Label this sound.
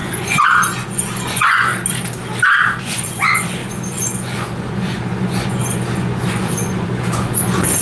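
dog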